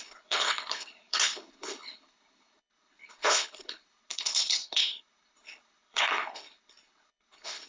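Cast aluminium motor and gear housings of a Makita 5601N circular saw being handled and fitted together: a series of separate metallic clinks and clatters with short silences between, the loudest at about one and four seconds in.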